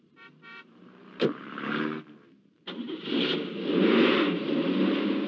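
A car door is slammed shut about one and a half seconds in. The car's engine starts, and the car pulls away with a rising engine noise that then begins to fade.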